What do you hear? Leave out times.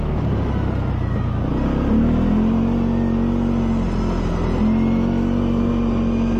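Quad bike (ATV) engine running under way, its pitch rising and falling over and over as the throttle is opened and eased off.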